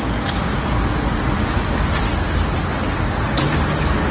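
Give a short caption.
Steady background noise, strongest in the low range, with a few faint clicks.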